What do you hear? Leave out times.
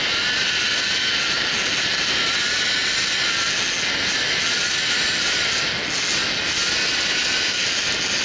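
LEGO Mindstorms NXT robot's servo motors whining and gears whirring as it drives.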